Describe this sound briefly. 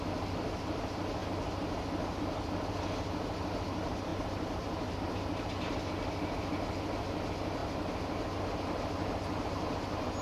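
LDE2150 diesel-electric shunting locomotive's engine running at a steady speed as it moves a long rake of cement hopper wagons slowly.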